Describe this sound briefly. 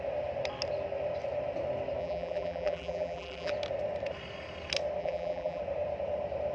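Huina RC toy excavator's small electric gear motors whining steadily as the boom, arm and tracks are worked, breaking off briefly several times between moves, with a few light clicks.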